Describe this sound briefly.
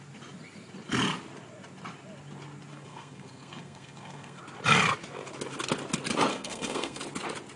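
Hoofbeats of a ridden horse on an arena: two sharp single knocks.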